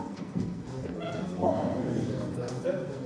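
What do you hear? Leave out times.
Pulis barking a few times in short bursts, with people talking in the background.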